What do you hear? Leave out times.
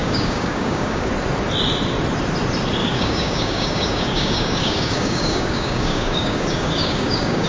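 Birds chirping on and off over steady outdoor background noise. The calls are short and scattered.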